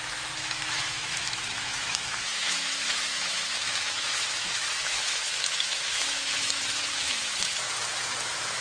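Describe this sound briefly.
Sliced onions sizzling as they fry in a nonstick frying pan while being stirred with a spatula: a steady sizzle that grows louder.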